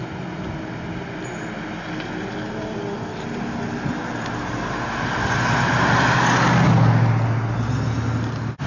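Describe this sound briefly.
A stream of cars passing close by one after another, classic Jensens among them, each swelling and fading with engine and tyre noise. The loudest pass.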